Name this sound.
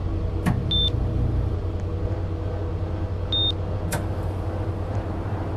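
air conditioner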